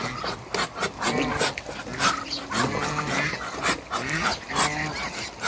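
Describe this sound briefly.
Muscovy ducks calling.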